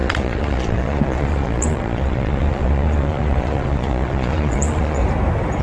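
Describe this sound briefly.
Outdoor ambience of birds chirping now and then in short high calls over a steady low rumble.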